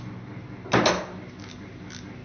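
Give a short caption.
Metal hand tools being handled and set down: scattered light clicks and clinks.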